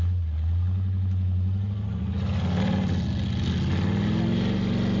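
Off-road wrecker buggy's engine running hard under load; from about two seconds in it revs higher and its tires spin, throwing sand, adding a broad rushing noise.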